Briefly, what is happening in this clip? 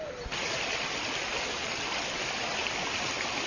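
Rainwater runoff rushing over rocks in a stream bed after a storm.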